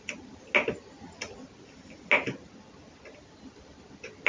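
Sharp clicks from operating the Hamilton C3 ventilator's controls: three loud clicks spaced about one and a half to two seconds apart, with fainter ticks between them.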